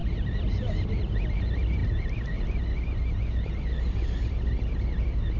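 Steady low rumble of a fishing boat's engine and wind on the microphone, with a high wavering whine that keeps bending up and down above it.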